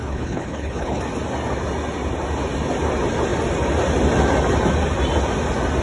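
An express train's LHB passenger coaches roll past at speed: a steady rumble with wheel and rail clatter. It grows louder through the middle as a second train comes in on the neighbouring track.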